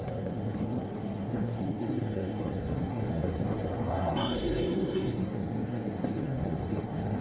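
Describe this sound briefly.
Street traffic noise.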